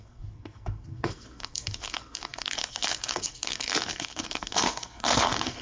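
Foil wrapper of a Panini Prizm trading-card pack being torn open and crinkled by gloved hands: a dense run of crackles starting about a second in, loudest near the end.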